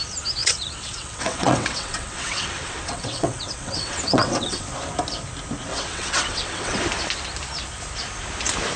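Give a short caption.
Camping gear being handled: scattered sharp clicks and clinks of metal and plastic parts.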